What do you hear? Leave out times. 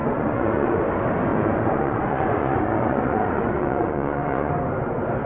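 A Boeing 747 freighter's four jet engines at go-around thrust as the aircraft climbs away overhead.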